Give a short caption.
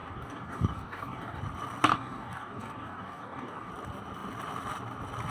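Clear plastic packaging crinkling and crackling as hands handle and unwrap a plastic toy steering wheel.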